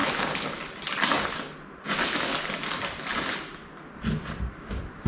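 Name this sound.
bolts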